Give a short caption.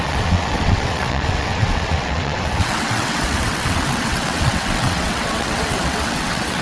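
Rushing creek.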